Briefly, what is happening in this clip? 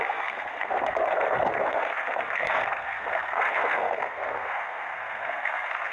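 Choppy sea water splashing and rushing against a sea kayak's hull and paddle, with many sharp splash knocks.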